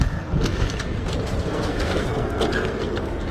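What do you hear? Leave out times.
Water sloshing and splashing in a shallow rock pool as a mesh keep net holding a fish is handled in it, with many short sharp clicks and splashes throughout, over a steady low rumble of wind on the microphone.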